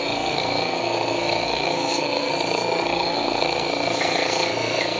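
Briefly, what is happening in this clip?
Small air compressor running steadily, a constant hum with a whine above it, as it pushes air into a hose and pressure gauge, building only about 6 psi.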